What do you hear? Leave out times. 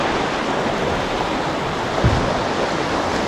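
River whitewater rushing and breaking steadily around the hull of an open canoe surfing a standing wave, with an occasional dull thump.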